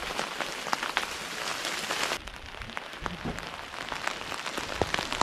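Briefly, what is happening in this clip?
Rain pattering on the fabric of a tent, a steady hiss with many small drop ticks.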